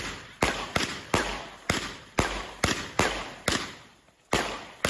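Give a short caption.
Lesli Stadium Wave 188-shot compound firework battery firing.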